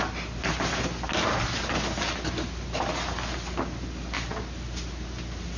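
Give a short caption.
A sheet of brown protective paper rustling and crinkling as it is handled and laid flat on a heat press.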